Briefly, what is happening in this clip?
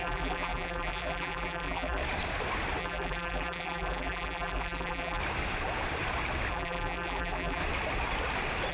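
Steady rushing water sound.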